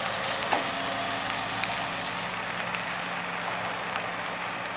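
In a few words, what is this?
rain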